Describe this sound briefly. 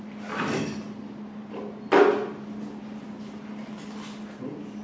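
Knocks and clatters of a plastic-and-metal sample holder being handled at a Cary 5000 spectrophotometer's sample compartment, about five in all.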